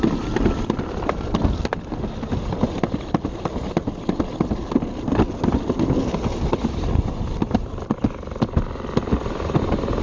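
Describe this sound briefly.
Alpine slide sled running fast down its track: a continuous rumbling clatter of the sled on the chute, full of rapid sharp knocks and rattles.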